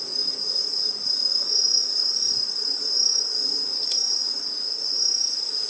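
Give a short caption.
Night insects chirping: a high, steady, evenly pulsing trill that continues without a break.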